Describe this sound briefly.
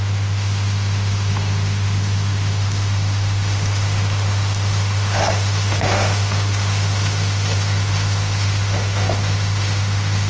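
Chopped onions sizzling in hot oil in a nonstick frying pan. A few scrapes and one sharp tap come from the utensil as they are stirred, over a steady low hum.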